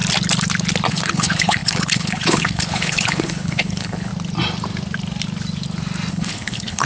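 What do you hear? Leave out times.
Muddy water splashing and trickling in many short irregular splashes and squelches, over a steady low hum.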